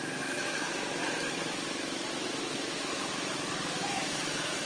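Steady engine drone running without a break, strongest low down, with a fine even pulse.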